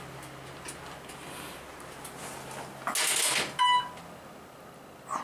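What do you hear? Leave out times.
Dover traction elevator, modernized by Otis, travelling down with a steady low hum.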